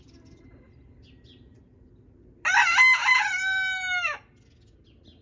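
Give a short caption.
Roosters crowing.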